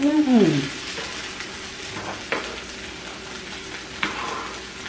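Food sizzling steadily on a hot tabletop Lao barbecue grill, with a few sharp clicks. A person's short voiced 'mmm' comes at the very start.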